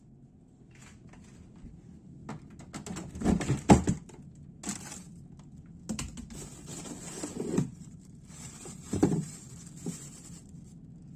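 Plastic freezer bags of frozen food crinkling and rustling as they are handled in a freezer drawer, in irregular bursts, loudest about three and a half seconds in.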